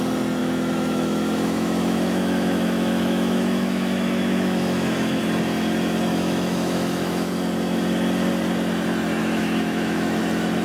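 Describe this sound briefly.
Can-Am 800R ATV on a track kit, its Rotax V-twin engine running continuously under way, with gentle rises and falls in pitch as the throttle varies.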